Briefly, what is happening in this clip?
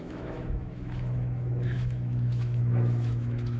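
Steady low drone of a running engine.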